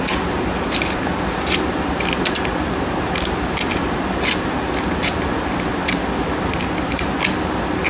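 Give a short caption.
Irregular light metallic clicks and ticks of a steel pick tool against the timing chain links and drive sprocket of a BMW N54 engine as the chain is worked off the sprocket, a dozen or more.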